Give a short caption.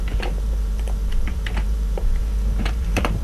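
Typing on a computer keyboard.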